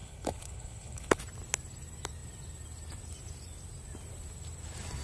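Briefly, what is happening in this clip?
Open-field ambience: a steady low rumble of wind on the microphone with a faint steady high tone, broken by a few sharp clicks.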